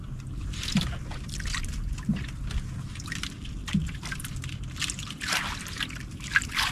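Water sloshing and trickling around a small fishing boat, with scattered light splashes and knocks over a faint steady low hum.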